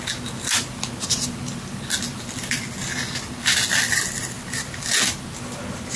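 Masking tape being peeled off a spray-painted plastic blaster shell: a string of short, sharp rips, the loudest a little over half a second in and near five and a half seconds in, with a longer tear just past the middle.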